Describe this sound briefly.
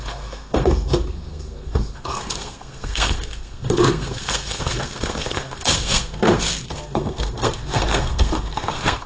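Cardboard card box and its paper insert being opened and handled, giving crinkling rustles and a run of sharp taps and knocks.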